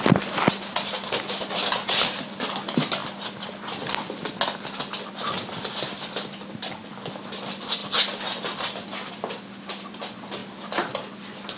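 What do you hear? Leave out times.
A small puppy's claws clicking and pattering on a laminate floor.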